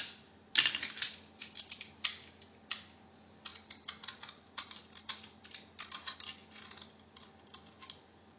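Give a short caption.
Irregular sharp snips and clicks of cutting pliers working at a small transformer's copper windings and paper insulation, some louder snaps among many light ones.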